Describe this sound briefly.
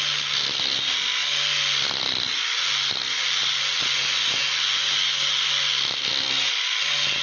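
Electric angle grinder with an abrasive disc grinding rust off a steel tin-snips blade.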